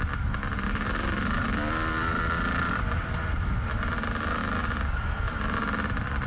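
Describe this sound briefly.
Kawasaki KDX220 two-stroke single-cylinder dirt bike engine under riding load, its pitch climbing in repeated rising sweeps and dropping back as the throttle is worked, with a constant low rumble beneath it.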